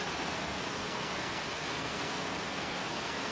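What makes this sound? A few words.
boat engine and water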